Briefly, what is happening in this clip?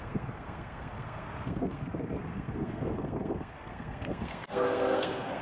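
LIRR MP15 diesel switcher locomotive rumbling as it approaches slowly.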